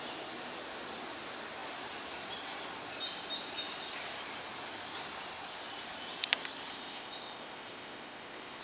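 Outdoor ambience: a steady background hiss with scattered short bird chirps, and a couple of sharp clicks about six seconds in.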